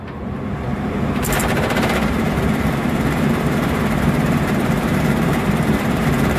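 1980s furnace blower motor starting up and running, spinning up over the first second or so to a loud, steady rattle from the blower assembly. The rattle is lessened by hole-strap bracing but still there, in a blower that is coming apart with a cracked bracket.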